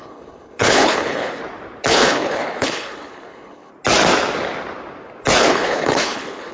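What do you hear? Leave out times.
Consumer firework cake firing shot after shot.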